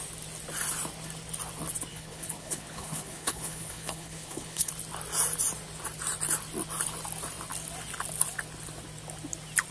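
Close-miked chewing and lip-smacking as a man eats a handful of rice with buffalo meat pickle by hand: many small irregular wet clicks and smacks over a steady low hum.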